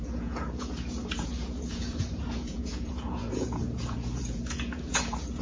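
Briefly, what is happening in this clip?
People slurping and chewing instant noodles.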